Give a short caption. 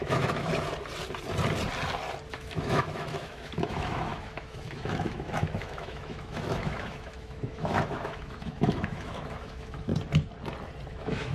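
Wet squelching and irregular crackling as bare hands knead and squeeze a raw dog-food mix of meat, vegetables and crushed eggshells in a plastic tub.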